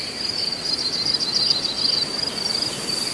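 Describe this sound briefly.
Steady high-pitched insect trill running without a break.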